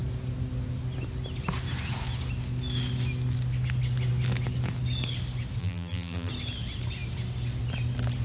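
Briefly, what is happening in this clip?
Gloved hand raking and scooping loose potting soil in a tipped-over plastic container: soft rustling and scattered patter of soil.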